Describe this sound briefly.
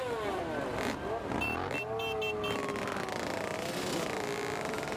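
Dirt bike and ATV engines running and revving close by in a moving pack, their pitch wobbling and gliding up and down.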